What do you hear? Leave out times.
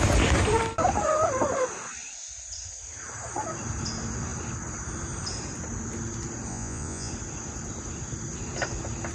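Hens clucking and calling softly as they forage.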